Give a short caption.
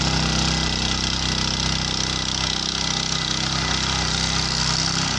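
Ruris 751KS motor hoe with eight tines running steadily as it churns soil.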